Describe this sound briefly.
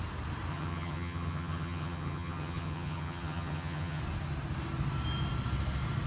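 Steady rush of a gas-welding torch flame as a scooter's exhaust silencer is welded, over a low rumble of street traffic.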